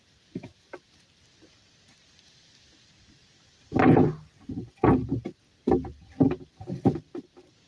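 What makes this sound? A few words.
hammering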